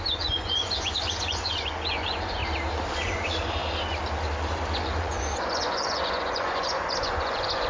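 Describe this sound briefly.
Tree swallows twittering in bursts of quick, high chirps, over a steady background rush of noise.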